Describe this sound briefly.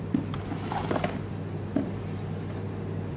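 Cardboard product boxes handled on a wooden desk.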